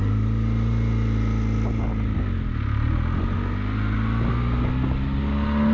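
Benelli motorcycle engine pulling away and accelerating: its pitch rises quickly at the start, holds, dips briefly about two and a half seconds in, then climbs again.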